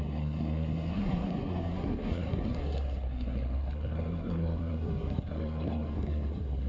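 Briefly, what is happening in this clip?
Mitsubishi Colt rally car's engine heard from inside the cabin under hard driving.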